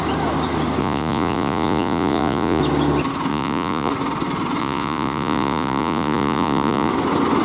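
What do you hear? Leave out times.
Diesel engine of a mobile crane running steadily.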